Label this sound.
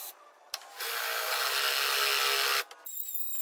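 power drill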